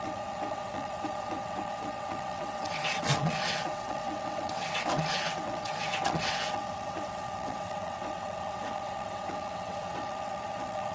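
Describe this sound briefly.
Pellet-extruder 3D printer built on modified Prusa MK4 mechanics printing the first layer, its stepper motors whining steadily with several brief louder rasps as the head moves.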